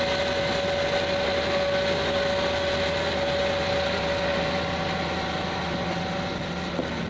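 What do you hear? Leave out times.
Doosan Daewoo 340LC-V crawler excavator's diesel engine running steadily.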